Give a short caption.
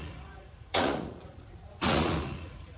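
Gunshots in an indoor shooting range: about fourteen sharp reports at uneven intervals, each with a short echo off the range walls. Among them is a Taurus Tracker .357 Magnum double-action revolver being fired.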